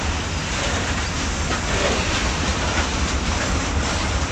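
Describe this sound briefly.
Freight train of covered hopper grain wagons rolling past: a steady rumble of steel wheels on the rails, with clicks from the wheels passing over the track.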